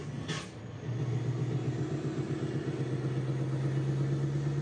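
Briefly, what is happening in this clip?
Scania truck's diesel engine running steadily under way, heard from inside the cab, with road noise.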